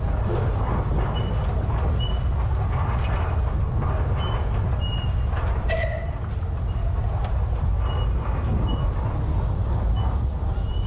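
Steam traction engine running as it drives by, a steady low rumble with mechanical clatter, with short high-pitched tones recurring every second or so.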